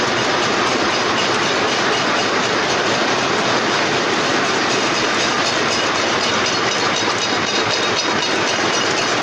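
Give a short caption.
Wire nail-making machine running: a loud, steady, rapid metallic clatter.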